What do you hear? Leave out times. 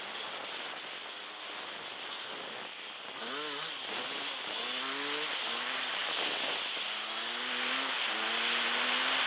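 Husqvarna WR300 two-stroke enduro engine pulling through the gears, its revs rising again and again. Loud rushing wind and road noise covers it at speed.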